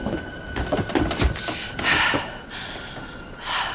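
Tense, quiet film soundtrack: scattered soft knocks and creaks with a faint steady high tone under them, and two short, sharp breaths, one about halfway and one near the end.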